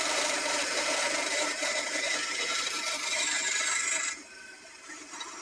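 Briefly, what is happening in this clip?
Draper bandsaw cutting a small workpiece, a loud steady sawing noise.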